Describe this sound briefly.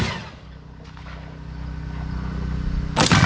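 Smith & Wesson M&P 15 Sport II AR-15 rifle firing 5.56 mm rounds in slow semi-automatic fire.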